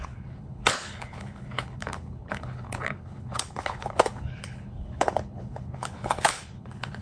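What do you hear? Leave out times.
Tokyo Marui AutoMag III airsoft pistol being handled and worked: an irregular run of sharp clicks, clacks and short sliding scrapes as the slide and parts are moved.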